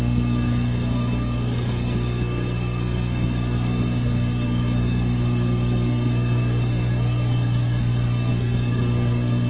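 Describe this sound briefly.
Steady low electrical hum with a constant hiss, and no other sound.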